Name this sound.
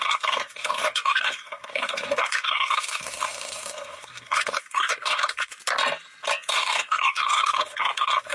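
pipe fittings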